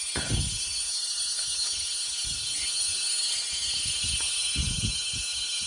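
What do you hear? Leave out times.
H-bridge inverter board with 12 MOSFETs running continuously under a bench test, giving a steady high-pitched electrical buzz.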